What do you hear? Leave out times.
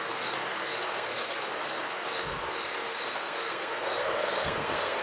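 Cricket chirping.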